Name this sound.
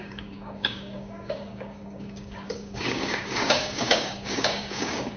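slurping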